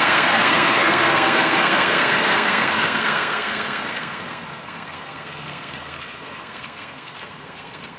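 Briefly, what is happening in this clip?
John Deere 6140R tractor towing a grain trailer drives past across a stubble field.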